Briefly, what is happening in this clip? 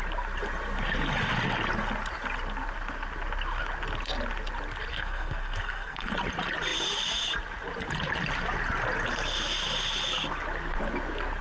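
Scuba diver breathing through a regulator underwater: several short hissing inhalations, with bubbling, gurgling exhalations in between.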